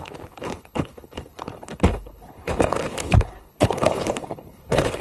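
Wrapping paper crinkling and rustling, with irregular sharp crackles and snaps of sellotape being handled and torn; the loudest snaps come about two seconds in, around three and a half to four seconds, and near the end.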